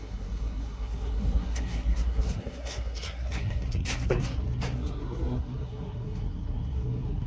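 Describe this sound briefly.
A motor engine running steadily.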